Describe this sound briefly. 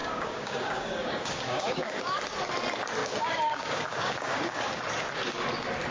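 Table tennis ball clicking repeatedly off bats and the table during rallies, in irregular quick ticks over a constant babble of voices in a large, echoing sports hall.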